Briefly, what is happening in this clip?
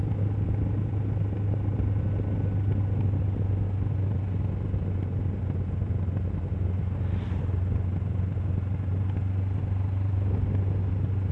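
Suzuki GS500F's parallel-twin engine running at a steady cruise while riding, with wind rushing over the helmet-mounted microphone.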